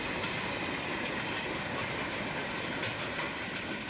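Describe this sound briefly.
Freight train passing at a distance: container wagons rolling along the track with a steady rushing rumble and a few faint clicks of wheels over the rails.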